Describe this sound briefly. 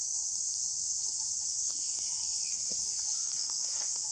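A loud, steady, high-pitched drone of an insect chorus that never lets up. A few short falling chirps come through it now and then.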